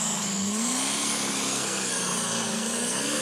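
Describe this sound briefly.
Duramax 6.6 L turbo-diesel V8 in a lifted mud truck revved several times in a row, with a high turbo whistle rising and falling along with the engine.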